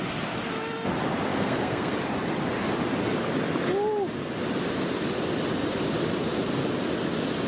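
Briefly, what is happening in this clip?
Ocean surf: a steady rush of waves washing up the shore.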